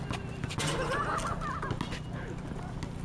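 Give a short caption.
A basketball bouncing on an outdoor hard court, with shoes on the court, giving irregular short knocks.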